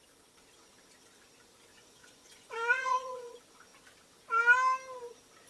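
A domestic cat meowing twice, each meow a little under a second long and about a second apart. A faint, brief rustle follows near the end.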